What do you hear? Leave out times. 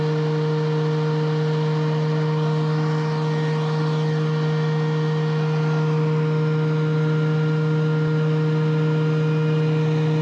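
DeWALT DW735X benchtop thickness planer running with a very loud, steady high whine.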